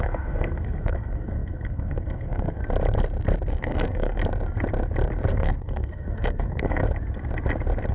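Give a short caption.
Heavy, steady rumble of wind and road noise on a camera moving over rough asphalt. Many sharp rattling clicks run through it.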